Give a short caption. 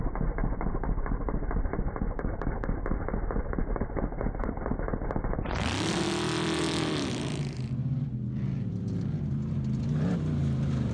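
Off-road race vehicles' engines on a dirt track.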